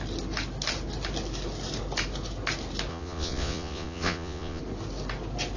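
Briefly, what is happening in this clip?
Light handling noises from a sanding belt being fitted onto a Mollar belt sander head: scattered small clicks and rubs of the parts.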